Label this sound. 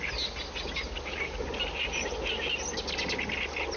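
bird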